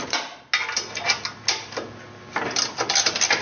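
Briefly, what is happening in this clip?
Hand tools working the bolts of a lawn mower engine's sheet-metal shroud: scattered metal clicks and knocks.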